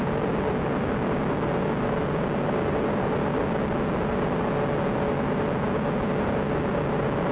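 Steady in-flight drone of a small jet's engine and rushing airflow, with a steady two-note whine that holds level throughout.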